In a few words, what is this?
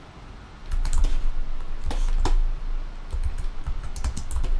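computer keyboard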